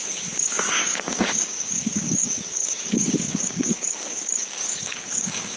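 Insects trilling steadily in the cornfield, a high pulsing chirr that never stops. Over it come irregular rustles and soft steps through the grass and corn leaves, strongest about a second in and again around three seconds in.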